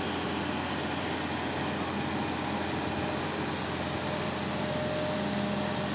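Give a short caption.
Hitachi Zaxis 350 LCH excavator's diesel engine running steadily, its hydraulic tones rising and falling as it digs, with a couple of short knocks.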